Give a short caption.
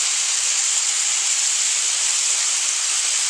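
Sixteen battery-powered Thomas TrackMaster toy trains running at once on plastic track, their small motors and wheels blending into a steady, dense whirr.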